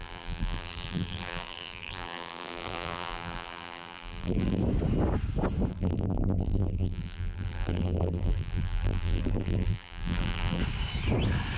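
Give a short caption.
Brushless electric motor of a Team Associated Hoonitruck RC car whining repeatedly, rising and falling in pitch as the throttle is opened and released during fast runs. Loud stretches of low rushing noise come and go underneath.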